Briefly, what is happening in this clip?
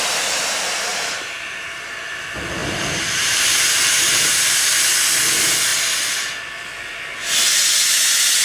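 JS class 2-8-2 steam locomotive hissing steadily as it vents steam.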